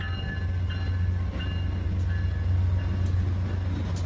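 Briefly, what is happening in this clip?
Amtrak GE P42DC diesel locomotive pulling into the station past the platform, its engine rumbling low.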